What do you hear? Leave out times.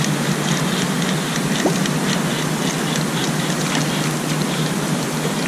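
Fixed-spool fishing reel being wound, giving faint, irregular light ticking over a steady background hiss.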